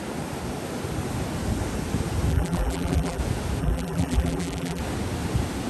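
White-water rapids on the Nile rushing steadily, with wind buffeting the microphone in uneven low gusts.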